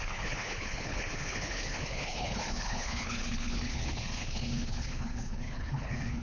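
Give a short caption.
A train ploughing through deep snow with a low rumble.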